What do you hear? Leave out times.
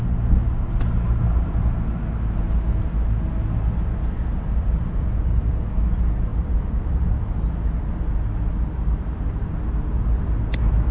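Riding a bicycle: a steady low rumble of wind on the microphone and tyre noise.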